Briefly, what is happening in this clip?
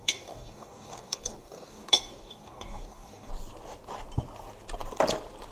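Close-miked eating sounds: biting and chewing.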